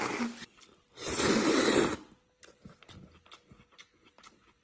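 A person slurping noodles from a bowl of soup for about a second, then faint chewing and small clicks of a fork and spoon against the bowl.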